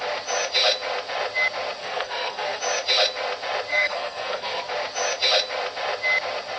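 P-SB11 spirit box sweeping with its antenna off: choppy white-noise static in rapid even pulses, about four or five a second. A brighter short burst comes back about every two seconds, the same short stretch repeated, which the investigators caption as the word "sigan".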